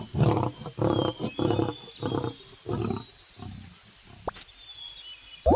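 Lion roaring: one loud call with falling pitch, then a run of about seven shorter grunts roughly half a second apart that grow fainter. About five seconds in comes one sudden loud cry, falling in pitch.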